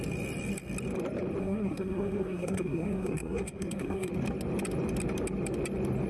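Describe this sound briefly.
Mountain bike riding over a rough dirt trail, heard from an action camera mounted on it: a continuous rumble with many small rattles and clicks, and wind noise on the microphone, with short spells of louder hiss.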